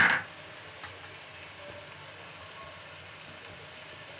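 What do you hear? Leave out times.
Onion-tomato masala sizzling gently in a kadhai on a low flame, a steady soft frying hiss.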